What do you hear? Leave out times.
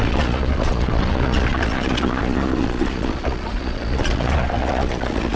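Enduro mountain bike descending a rough trail: a steady low wind rumble on the microphone, with tyres on rock and gravel and frequent knocks and clatters from the bike over bumps.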